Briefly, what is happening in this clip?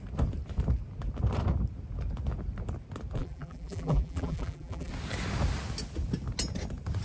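Footsteps on rough, stony ground: irregular crunches and scuffs, with a few sharper knocks.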